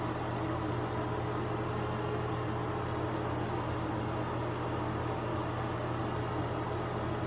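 A steady mechanical room hum: a low drone with a fainter higher tone over an even hiss.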